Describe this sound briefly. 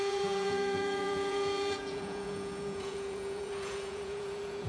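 A CNC router's 4.5 kW water-cooled spindle whines at one steady pitch as it engraves MDF. Under it, the axis motors hum in tones that step up and down in pitch as the head moves.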